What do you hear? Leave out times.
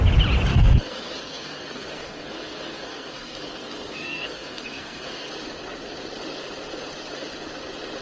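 Ruddy turnstones calling in quick, high twittering rattles, in two longer bursts, over a steady low rumble.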